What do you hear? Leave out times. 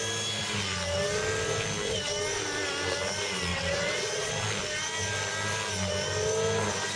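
Nitro RC helicopter's Gaui 37SZH glow engine with muffler, running at high rpm.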